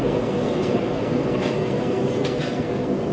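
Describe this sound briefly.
Backyard metal-melting foundry furnace running: a steady roar with a low two-note hum that does not change.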